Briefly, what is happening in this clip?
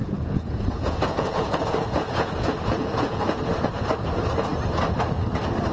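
Anaconda wooden roller coaster train rattling and clattering along its track, heard from a seat on board: a continuous rumble packed with rapid wheel and car clicks. The ride vibrates heavily.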